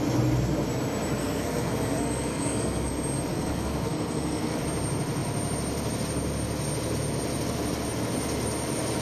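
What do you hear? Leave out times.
Canal express boat's diesel engine running loud and steady under way.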